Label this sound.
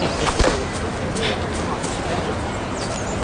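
impact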